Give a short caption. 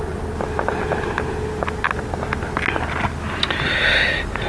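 Scattered light clicks and taps of hands handling a toy RC ATV's plastic body and fitting its metal body clips.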